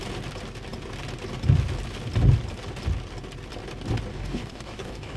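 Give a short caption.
Steady rain on a car, heard from inside the cabin.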